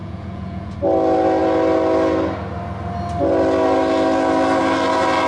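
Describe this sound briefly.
CSX diesel locomotive's multi-note air horn sounding the grade-crossing signal, long, long, short, long, over the steady low drone of its engine as it approaches. After the last blast the locomotive goes by and loaded hopper cars rumble past with wheel clatter.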